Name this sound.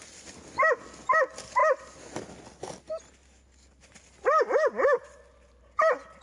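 dog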